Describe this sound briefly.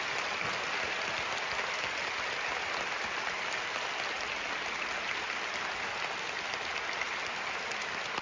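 A large audience applauding steadily.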